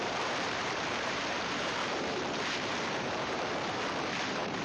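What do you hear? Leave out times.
Ural motorcycle riding along, its flat-twin engine running under heavy wind noise on the microphone.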